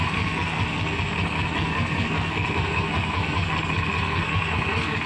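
Crash-damaged Mitsubishi Fuso truck's diesel engine idling steadily, with an even low pulsing and no revving. It is running on a makeshift throttle, a rope standing in for the throttle cable.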